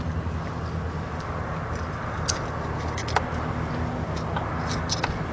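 A steady low motor hum, with a few sharp clicks scattered through as pliers work a hook out of a redfish's mouth.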